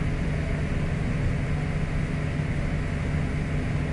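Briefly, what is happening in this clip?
Steady mechanical hum with hiss, even in level throughout.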